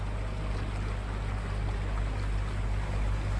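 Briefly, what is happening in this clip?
Motor of an open canal tour boat running steadily under way, a constant low hum, with its wake churning and splashing close by and wind buffeting the microphone.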